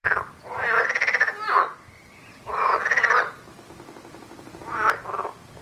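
Green water frog croaking in a series of loud, rapidly pulsed rattling calls: two long calls, then shorter ones near the end.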